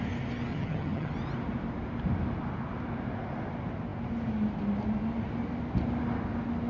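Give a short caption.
Street traffic.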